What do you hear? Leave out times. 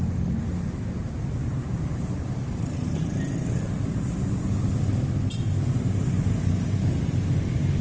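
Busy road traffic: cars, trucks and jeepneys passing with a steady engine rumble.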